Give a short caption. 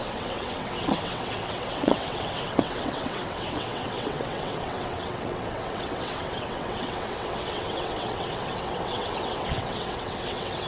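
Footsteps crunching in snow.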